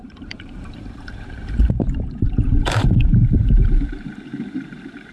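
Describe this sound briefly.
Water splashing and sloshing around a GoPro as the pole-mounted camera plunges through the surface, heard muffled through the camera housing, with several knocks and gurgling.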